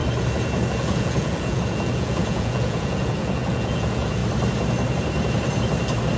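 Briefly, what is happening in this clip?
New Holland Clayson combine harvester's diesel engine and threshing machinery running with a steady low drone while harvesting rice, with a thin steady high whine above it.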